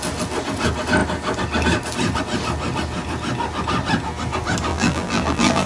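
A metal hand tool rubbed back and forth in quick, irregular strokes along screen-printing mesh over an aluminum frame's edge, pressing the mesh into the frame's adhesive.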